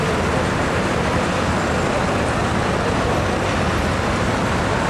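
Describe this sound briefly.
Pulling tractors' turbocharged diesel engines running steadily and loud.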